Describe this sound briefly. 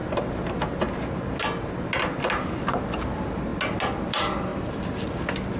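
Irregular sharp metallic clicks and ticks, singly and in quick clusters, from a 5 mm hex driver tightening the mounting bolts of a hydraulic disc brake caliper.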